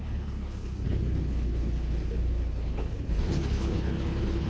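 A motor vehicle engine running with a steady low rumble. About three and a half seconds in, a few light rattles and a steady whine join it.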